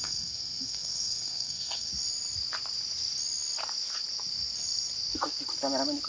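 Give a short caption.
Night insects, crickets, trilling steadily in a high, continuous chorus.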